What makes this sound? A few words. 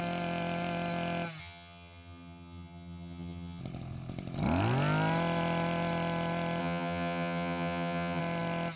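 brush cutter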